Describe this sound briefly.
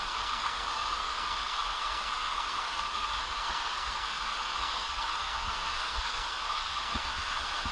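Steady rush of a large waterfall pouring down beside the rock ledge.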